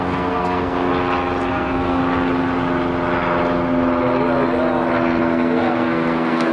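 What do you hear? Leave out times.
Steady droning hum of an idling vehicle engine, holding one even pitch.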